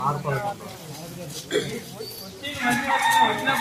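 A rooster crowing, one long held call that starts in the second half, over faint voices.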